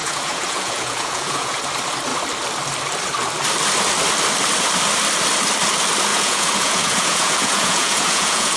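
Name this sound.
river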